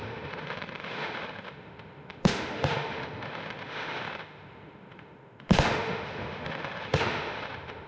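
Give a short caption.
Aerial firework shells bursting overhead.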